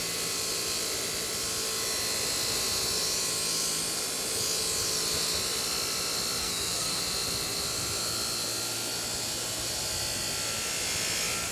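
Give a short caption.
Bench grinder running with a wire wheel scrubbing rust off a steel Estwing hammer held against it: a steady motor hum under a hissing scrape.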